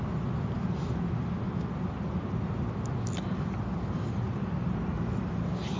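Steady low rumble of background room noise, with a few faint clicks about two and a half seconds in.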